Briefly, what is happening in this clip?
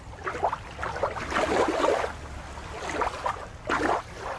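Water sloshing and splashing in a run of irregular swishes.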